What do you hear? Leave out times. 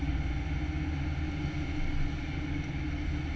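Takeuchi TB175 excavator's diesel engine and hydraulics running steadily, heard from inside the cab.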